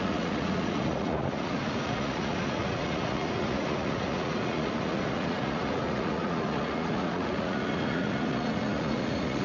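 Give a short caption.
Ship's engine room with its diesel engines running: a loud, steady mechanical din of humming and rattling, with a faint high whistle held throughout.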